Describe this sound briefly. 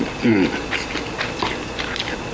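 Eating chashu fried rice: quiet chewing, with small clicks and scrapes of the spoon against the plate several times.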